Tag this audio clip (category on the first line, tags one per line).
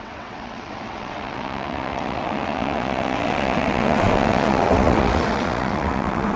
Soundscapes > Urban
bus
vehicle